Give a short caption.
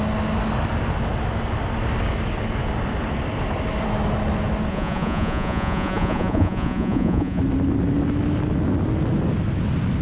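Motorcycle engine under way, its note climbing and sinking several times as the revs change, over a steady rush of wind noise.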